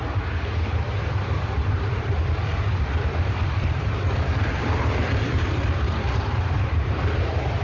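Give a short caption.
JAS 39 Gripen fighter jet's single turbofan engine running loud: a deep steady rumble under a broad hiss that slowly swells and wavers.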